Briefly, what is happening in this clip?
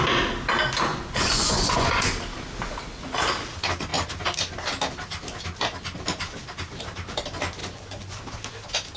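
Hand tools at work on a vehicle's front wheel and suspension.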